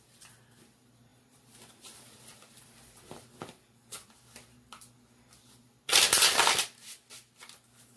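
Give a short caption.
Tarot cards being shuffled by hand: soft scattered card clicks and slides.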